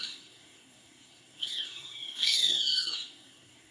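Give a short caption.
Roadside hawk calling.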